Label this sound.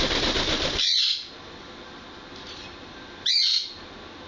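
parrot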